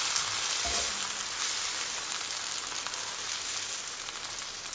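Fenugreek dosa batter sizzling on a hot skillet while a ladle spreads it. The sizzle slowly dies down, with one soft knock about a second in.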